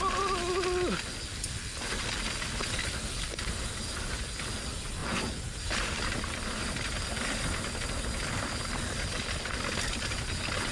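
Riding noise from a steel hardtail mountain bike descending a rough, wet trail: wind on the microphone, with tyre rumble and rattle over the bumps. About half a second in comes a brief wavering tone that dips as it ends.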